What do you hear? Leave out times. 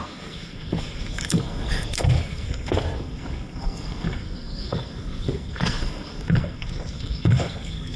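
Irregular sharp knocks and clicks of gear being handled in a fishing boat, about seven in all.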